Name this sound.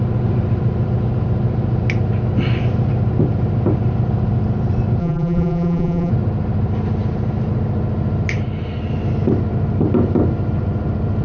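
wire cutters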